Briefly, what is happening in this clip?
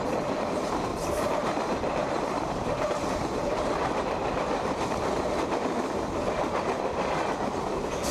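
Freight train of covered hopper cars rolling past, heard from right beside the rail: a loud, steady rumble and clatter of steel wheels on the track, with a few brief high squeals of wheel on rail.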